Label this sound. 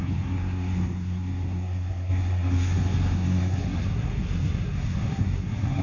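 excavator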